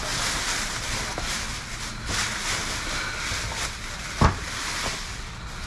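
Plastic trash bags rustling and crinkling as hands tear into them and rummage through packaged toys, with one sharp knock about four and a half seconds in.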